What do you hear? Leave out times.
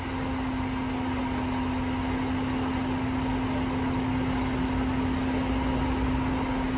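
Truck-mounted crane's engine and hydraulic pump running with a steady whine.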